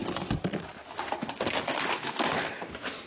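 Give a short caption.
Plastic food packaging being handled: spread tubs and vacuum packs clattering, knocking and crinkling against each other in a continuous irregular run as gloved hands rummage through them.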